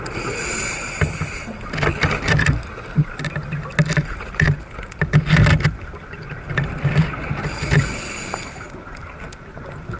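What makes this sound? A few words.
scuba regulator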